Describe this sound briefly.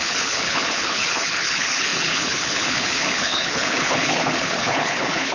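LNER Peppercorn A1 three-cylinder Pacific steam locomotive 60163 'Tornado' passing close by, with a loud steady hiss of steam.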